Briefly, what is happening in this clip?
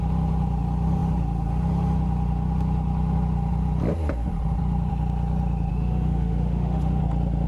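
Yamaha MT-09's inline three-cylinder engine, fitted with a full exhaust, idling steadily.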